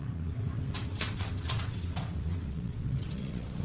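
Polyester tent fabric and its plastic wrapping rustling and crinkling as the tent is unfolded. There are several quick rustles between about one and two seconds in and another near the end, over a steady low rumble.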